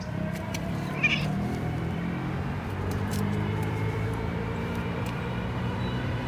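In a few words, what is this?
cat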